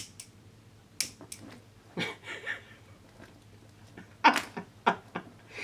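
A handheld lighter clicked several times in quick succession, then a man's short bursts of laughter, about four in a row, from about four and a half seconds in.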